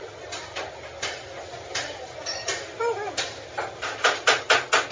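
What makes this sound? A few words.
hammer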